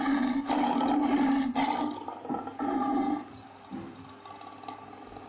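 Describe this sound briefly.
Lion roaring.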